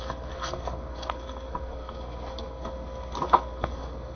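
Light clicks and taps of small bagged wax melts being handled and set down on a desk, with a couple of louder taps about three and a half seconds in.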